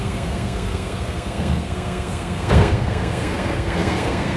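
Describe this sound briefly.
Running noise inside a Hanshin Jet Car armature-chopper electric train: a steady low rumble with the chopper's characteristic hum and whining tones that slowly fall in pitch.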